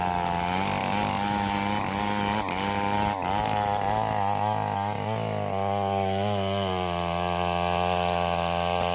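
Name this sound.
chainsaw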